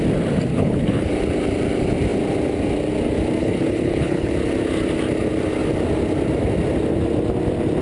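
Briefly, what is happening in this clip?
Kart engine running hard on track, its pitch dipping and climbing again as the kart brakes for corners and accelerates out of them, over a steady rumble of noise.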